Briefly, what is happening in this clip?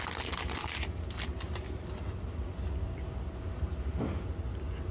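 Trading card handled and slid into a plastic penny sleeve.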